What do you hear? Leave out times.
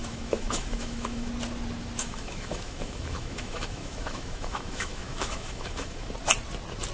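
Close-miked eating of fried green-peas kachori: chewing with many sharp, scattered wet mouth clicks and smacks, and fingers tearing the kachori.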